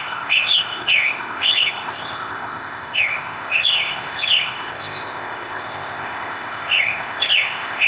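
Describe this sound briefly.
American robin singing.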